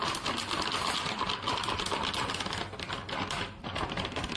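Refined flour (maida) pouring from a plastic packet into a stainless steel bowl, the packet crinkling in the hand: a dense, rapid crackle.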